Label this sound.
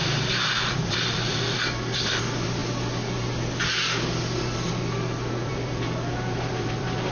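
hiss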